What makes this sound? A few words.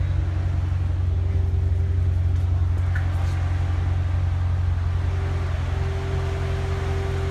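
car engine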